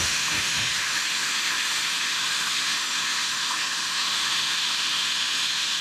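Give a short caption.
Bacon frying in a pan, a steady sizzle.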